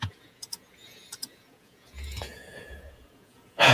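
A few faint, scattered clicks of a computer mouse advancing a presentation slide, with a brief soft low rumble a little after two seconds, otherwise near silence.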